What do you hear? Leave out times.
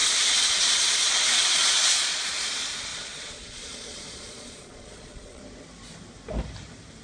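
Mount Lyell No. 3 steam locomotive.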